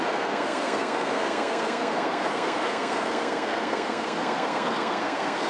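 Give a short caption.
New York City Subway R46 train pulling into the station and slowing to a stop: loud, steady running noise of its wheels on the rails.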